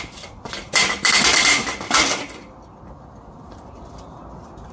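Scrap metal clattering as it is handled: a few light knocks, then about a second and a half of rapid rattling clatter, the loudest part, which dies away.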